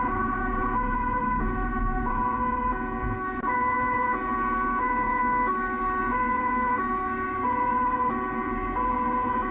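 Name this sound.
siren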